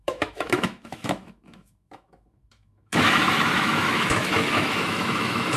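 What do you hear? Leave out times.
Plastic clicks and knocks as the lid is fitted onto a Bosch food processor bowl.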